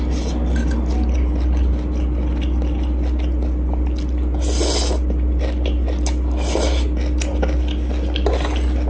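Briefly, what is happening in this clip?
Close-miked eating sounds: a metal fork clinking and scraping against a ceramic bowl of noodles, with chewing, heard as scattered sharp clicks over a steady low hum.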